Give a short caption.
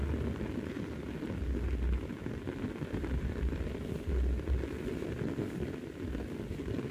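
Heavy rain falling steadily, a dense crackling patter, with a low rumble underneath at times.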